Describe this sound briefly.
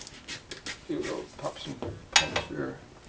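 Handling noises of a fabric-covered elevator being lifted and shifted on a workbench: light clicks and scrapes.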